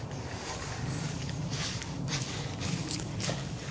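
Footsteps of a person walking along a dirt forest path, short irregular crunches under a steady low rumble.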